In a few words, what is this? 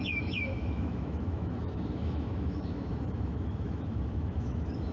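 ambient noise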